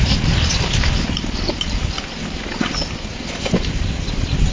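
Eating sounds at a meal: scattered light clicks of chopsticks and spoons against bowls, over a low steady rumble.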